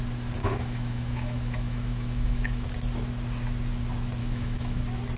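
Scattered clicks of a computer mouse and keyboard, mostly in quick pairs or triples, over a steady low hum.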